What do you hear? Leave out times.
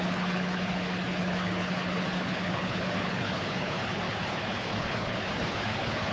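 John Deere 7750 self-propelled forage harvester running steadily while chopping ear corn. A constant engine hum sits over a broad rushing noise.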